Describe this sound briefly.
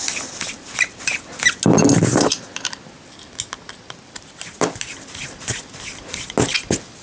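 Small metal clicks and scrapes of an Allen wrench turning set screws into the plastic gearbox housing of a cordless drill motor, in irregular runs of quick ticks.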